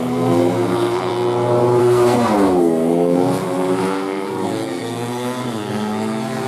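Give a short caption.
Racing 150cc four-stroke underbone motorcycles running at high revs, several engines overlapping, their pitch sweeping down and back up several times as bikes brake and pass.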